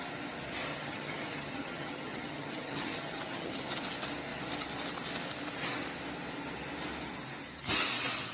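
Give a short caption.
Diaper bag packing and sealing machine running with a steady mechanical hum and hiss from its hot-air sealing outlets, broken a few times by loud crinkling of plastic diaper bags being handled at the machine.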